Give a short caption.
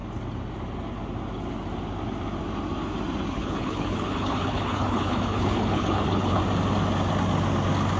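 Caterpillar motor grader's diesel engine idling steadily with a deep, even hum.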